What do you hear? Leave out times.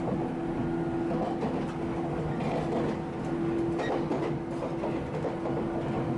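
Running noise inside a Jōmō Electric Railway electric train car, an ex-Keio Inokashira Line car: a steady motor and gear hum with wheels clicking over rail joints.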